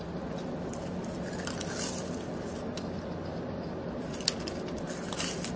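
Flaky croissant being chewed and bitten, a few faint crisp crackles over a steady low room hum, the sharpest about four and a half seconds in.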